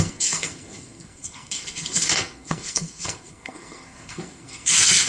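Small handling sounds of tools and parts on a workbench: a few light knocks and scrapes, then a louder, longer rustle about four and a half seconds in.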